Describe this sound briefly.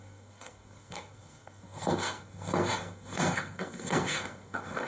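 Kitchen knife slicing mushrooms on a plastic cutting board.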